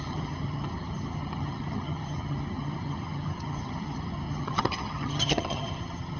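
Tennis racket strikes: a serve about four and a half seconds in, a quick pair of hits and bounces about half a second later, and another hit at the very end. Beneath them is a steady low rumble of open-air stadium ambience.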